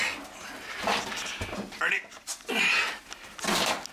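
Men heaving a heavy old Carrier HVAC unit up a staircase in timed lifts: a called "Ready", effortful breaths and grunts coming about once a second, with the unit knocking against the steps. The loudest strain comes near the end.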